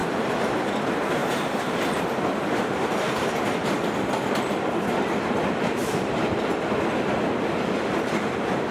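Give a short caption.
Vintage 1930s R1–R9 subway train running at speed through a tunnel: a steady loud rumble of wheels on rail, with irregular clicks and clatter over rail joints.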